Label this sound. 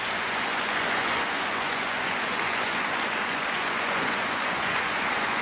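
applause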